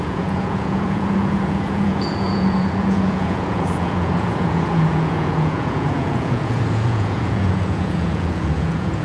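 City traffic rumble at a road junction, with a vehicle engine's steady drone that slides lower in pitch about halfway through.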